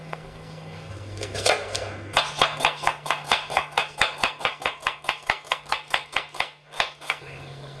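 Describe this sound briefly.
A knife chopping ivy gourds on a cutting board.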